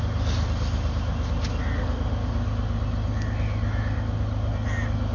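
A steady low engine hum, unchanging throughout, with a few faint short high chirps over it.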